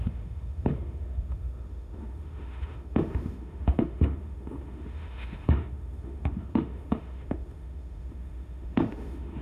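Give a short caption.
Aerial firework shells bursting in an irregular series of sharp bangs, some coming in quick pairs, with faint crackling between them.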